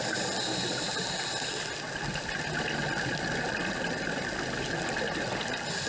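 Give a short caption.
Underwater ambience picked up through a dive camera's housing, with a scuba diver breathing through a regulator.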